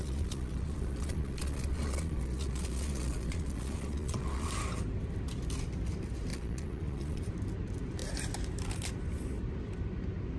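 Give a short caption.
Paper wrapping and ribbon rustling and scraping, with scattered light clicks, as a boxed lunch is unwrapped and opened, over a steady low hum.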